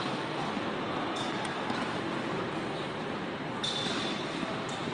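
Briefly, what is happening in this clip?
Tennis racket striking balls on volleys: a few sharp pings of strings on ball.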